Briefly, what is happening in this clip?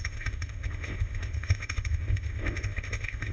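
Dryland dog-sled rig rolling fast over a dirt and gravel trail: a steady low rumble from the wheels with continuous rattling and clattering of the frame.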